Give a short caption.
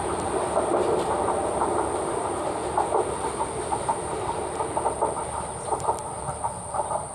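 Tsugaru Railway Tsugaru-21 diesel railcar running along the track, its wheels clacking over rail joints, the sound slowly fading as it pulls away.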